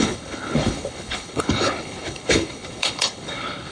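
Soft scuffs and shuffling of a person moving across an attic floor with a phone in hand, a few muffled steps under a second apart, then two sharp clicks close together about three seconds in.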